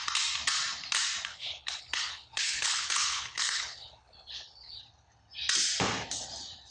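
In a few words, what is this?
toy gun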